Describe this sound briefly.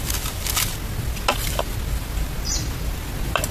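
A few sharp crackles from charred, dry pumpkin leaves being peeled back by hand off leaf-baked fish, over a low steady rumble.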